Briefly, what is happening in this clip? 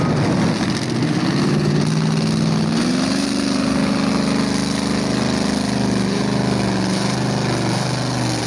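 Engine of a modified pulling tractor working hard as it drags a weight-transfer sled.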